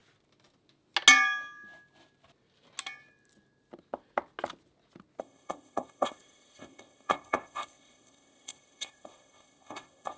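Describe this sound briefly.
Kitchen work with dishes and utensils: a string of short clinks and knocks.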